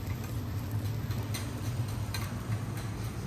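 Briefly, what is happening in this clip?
Metal spatulas scraping, chopping and tapping on a steel teppanyaki griddle as garlic fried rice is tossed, with a light sizzle of the rice on the hot plate. Frequent short clinks and scrapes over a steady low hum.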